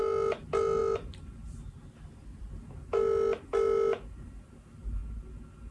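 British double-ring ringback tone through a smartphone's speaker: two double rings about three seconds apart, the line ringing while the call waits to be answered.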